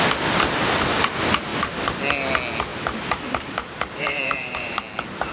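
Pointed metal tool stabbing repeatedly into the top of a green coconut, sharp knocks at about three to four blows a second as the hard shell resists.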